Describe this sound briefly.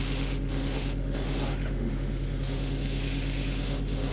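Airbrush spraying Reefer White acrylic paint onto a plastic model: a hiss of air and paint that stops and starts many times, with a few longer pauses, over a steady low hum.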